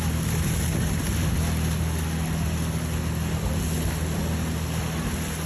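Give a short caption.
Boat engines running steadily under way, a constant low drone, with wind buffeting the microphone and rushing water.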